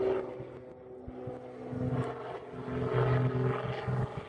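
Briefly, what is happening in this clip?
Aerobatic biplane's piston engine and propeller running hard through a routine overhead, the pitch gliding up and down and the loudness swelling and fading as the plane climbs, tumbles and dives.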